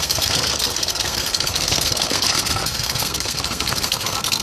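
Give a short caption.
Clothing rubbing and rustling against a covered phone microphone, with scattered knocks and crackles from handling.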